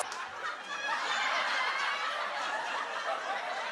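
People laughing.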